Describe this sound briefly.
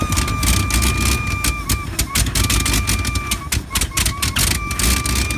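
The V8 of a long-stored 1969 AMC AMX running roughly on one of its first runs back, with irregular sharp pops. A steady high whistle sounds over it, breaking off and coming back several times.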